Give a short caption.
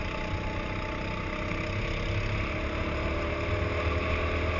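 Racing kart engine running hard at speed.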